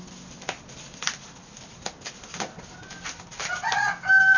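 Plastic packaging crinkling and crackling in short snaps as a riflescope is unwrapped. In the last second or so a rooster crows, a wavering call that settles into one held note and is the loudest sound.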